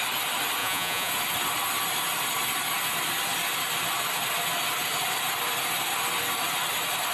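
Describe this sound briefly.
Sawmill bandsaw running steadily while resawing a block of red meranti timber, an even continuous noise of the blade in the wood.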